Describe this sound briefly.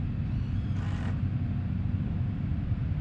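A car driving along a city street: steady low engine and road rumble heard from inside the car.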